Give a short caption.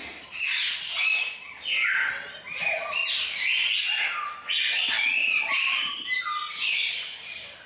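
African grey parrot chicks squawking and calling without pause, many short calls overlapping, some sliding up or down in pitch. The chicks hold their beaks open as they call, the way they beg to be fed.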